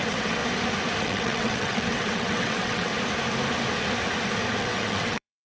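Water jetting through a leak in a wooden canal lock gate and splashing into the lock chamber: a steady rushing noise that cuts off suddenly near the end.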